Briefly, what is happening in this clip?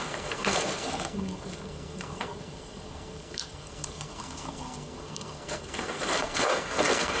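Popz salted popcorn bag rustling and crinkling as a hand digs into it for popcorn, in about four spells with sharp crackles.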